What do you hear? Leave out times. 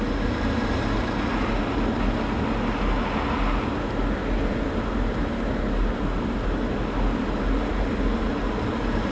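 Audi A8-series sedan driving on a road.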